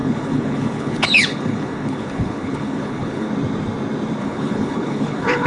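Rose-ringed parakeet calling twice: a short squawk falling in pitch about a second in, then a louder, longer call rising in pitch near the end, over a steady low hum.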